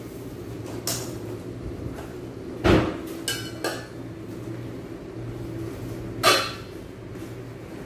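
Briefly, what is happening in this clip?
Household kitchen clatter: a handful of separate sharp knocks and a short ringing clink, like a dish or cupboard door, over a steady low hum.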